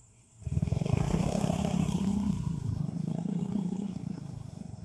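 Small motorcycle engine running close by from about half a second in, its revs rising and falling several times.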